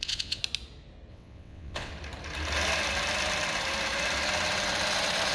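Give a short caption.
A few clicks and knocks, including a quick run of sharp clicks, come from the Jack JK-20U63 industrial zigzag lockstitch machine as it is set.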